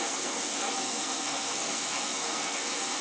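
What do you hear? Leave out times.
Milling machine running, an end mill cutting a slot wider in a cold-rolled steel blank.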